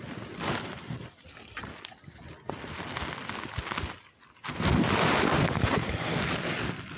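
Irregular rustling and knocking close to the microphone, with one louder noisy rush lasting about a second, about four and a half seconds in.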